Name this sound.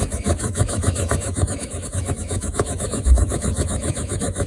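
towel rubbing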